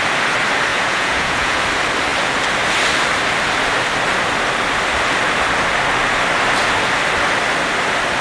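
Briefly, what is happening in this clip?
Cloudburst rain pouring down in a steady rush.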